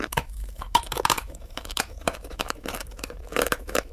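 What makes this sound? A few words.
chalk chewing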